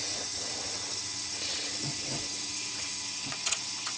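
Small Maxon geared DC motor running the transponder's motorised hook-release mechanism, a steady mechanical whir through its gear train. Two pairs of sharp clicks come in the last second.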